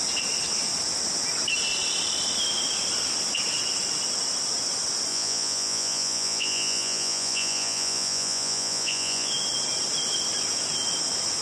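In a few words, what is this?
insects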